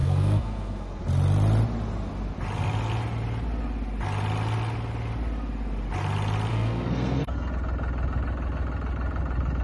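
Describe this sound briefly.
Tractor engines running. First a mini tractor's small engine chugs.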